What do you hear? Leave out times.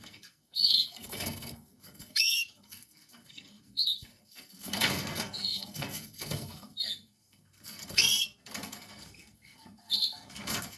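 Portuguese Harlequin canaries chirping with short, quick call notes, some rising, amid wing flutters, rustling and sharp knocks as they hop and fly about the breeding cage.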